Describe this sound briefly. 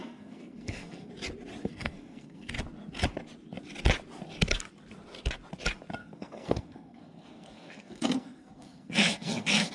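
Farrier trimming a horse's hoof: a few sharp cuts of hoof nippers on the hoof wall.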